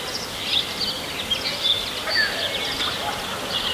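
Several songbirds chirping and singing in quick, high-pitched phrases.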